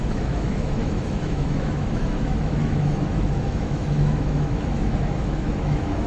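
MTR Kwun Tong Line Q-Train, built by CRRC Qingdao Sifang, pulling away from the platform and gathering speed, heard from behind glass platform screen doors: a steady rumble with a low hum.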